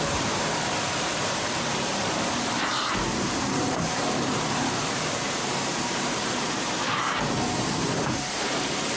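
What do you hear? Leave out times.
Carpet steam-cleaning extraction wand in use: a steady loud suction hiss as it is drawn across the carpet.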